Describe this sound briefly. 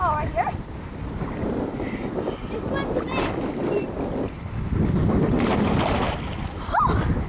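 Lake water sloshing and splashing around a floating swim raft, with wind buffeting the microphone.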